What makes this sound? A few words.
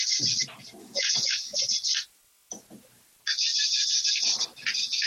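paintbrush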